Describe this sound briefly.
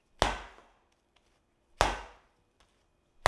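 Yeast bread dough kneaded by hand on a countertop.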